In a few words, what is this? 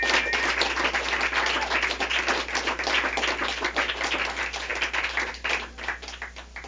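applause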